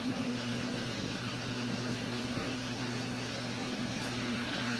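A steady low hum with a faint hiss underneath.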